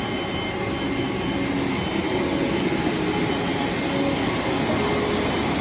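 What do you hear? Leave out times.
Steady airliner cabin noise: an even rumble and hiss of engines, airflow and ventilation filling the passenger cabin.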